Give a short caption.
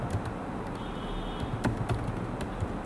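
Computer keyboard typing: irregular, uneven keystroke clicks with short pauses between bursts, over a low steady hum.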